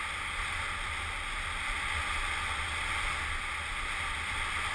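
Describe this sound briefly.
Steady rush of wind on a helmet camera's microphone mixed with the rumble of tyres rolling fast over a gravel trail, with a few sharp bumps from the trail.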